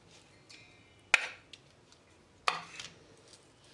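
Two sharp metallic clinks about a second and a half apart, each with a short ring: a steel spoon knocking against the steel strainer and mixing bowl while grated mango is scraped in.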